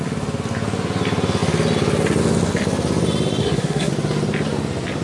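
A motorbike engine running, growing louder to a peak about halfway through and then fading away as it passes.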